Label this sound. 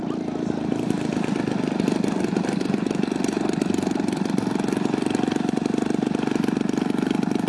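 model airplane engine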